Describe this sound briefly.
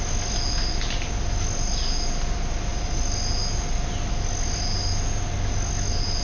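Rainforest insect chorus.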